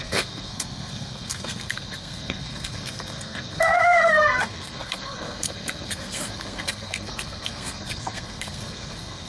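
A chicken gives one loud, slightly falling call lasting under a second, about four seconds in, over faint scattered clicks.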